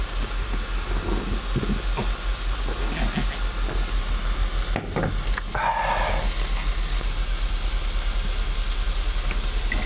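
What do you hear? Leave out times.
Sliced pork sizzling on a round Korean BBQ grill plate over a portable gas stove.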